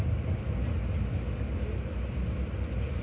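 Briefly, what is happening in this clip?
King Long XMQ6871CY bus's diesel engine heard from inside the cabin, a steady low drone as the bus rolls slowly.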